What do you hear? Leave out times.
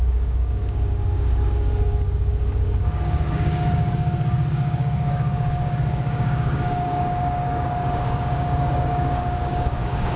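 Diesel locomotive running, heard from inside the cab of a distributed-power unit on a moving freight train: a steady low engine drone.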